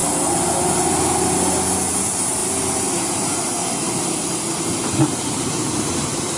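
Heavy diesel engine of a loaded Hino dump truck running under load as it climbs past close by, with a steady hiss over it. There is a single short knock about five seconds in.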